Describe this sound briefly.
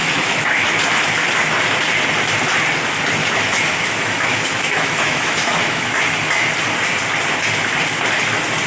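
Heavy rain falling steadily, a dense hiss thick with the patter of individual drops.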